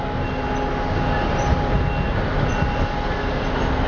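Crane winch machinery running steadily with a drone and a held whine while lowering a sling of logs, with a few short high squeaks now and then.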